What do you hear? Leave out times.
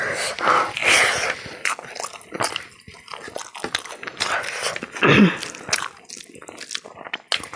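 A person chewing and crunching food close to the microphone: irregular crisp crunches and mouth sounds from a meal of rice and pickled pork trotter, with a few louder crunches spread through.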